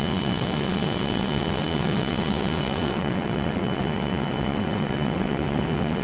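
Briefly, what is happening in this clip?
E7 series Shinkansen standing at the platform with its auxiliary equipment running.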